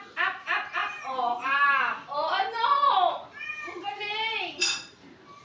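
High-pitched voices talking and calling out, with a short sharp click about four and a half seconds in.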